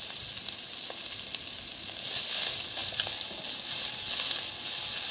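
Minced meat and chopped onion sizzling in a non-stick pot, frying in the meat's own fat without added oil, while being stirred with a plastic spatula. The hiss grows louder about one and a half seconds in.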